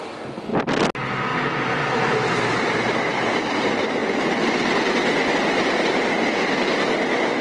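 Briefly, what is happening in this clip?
Amtrak Downeaster passenger train approaching and passing at speed.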